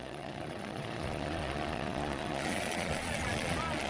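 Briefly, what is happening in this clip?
A tank's engine running as it drives, with a steady low drone under a rough wash of noise.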